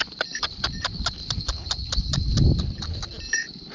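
A fast, even run of sharp clicks, about seven a second, while a horse is ridden at a walk, with a low rumble near the middle. The clicks stop about half a second before the end.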